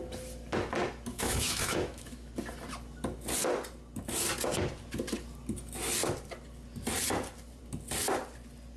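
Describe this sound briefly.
Chef's knife chopping a large Korean radish (mu) into thick chunks on a plastic cutting board.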